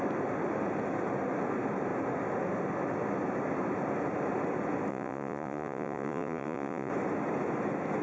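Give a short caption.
Steady cabin noise of a climbing Airbus A320: its jet engines and the rushing air, heard from inside the cabin.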